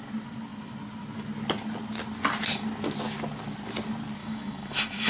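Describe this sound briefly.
Paper booklets and card being handled on a wooden table: scattered rustles and light taps.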